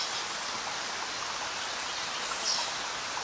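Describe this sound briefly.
Steady rainfall, an even hiss of falling drops.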